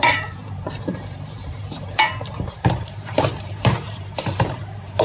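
Metal spoon stirring semolina into a metal pot of boiling water and milk for upma, with repeated irregular knocks and scrapes against the pot, about one or two a second. A low steady hum runs underneath.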